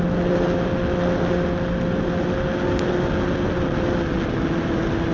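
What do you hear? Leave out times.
Slow Stick RC plane's electric motor and propeller running in flight, heard from a camera on the airframe, with wind rushing over the microphone. The drone's pitch steps down and up several times as the throttle is changed.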